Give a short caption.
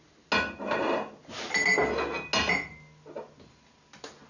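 Makita angle grinder cutting and grinding a rusty steel tube.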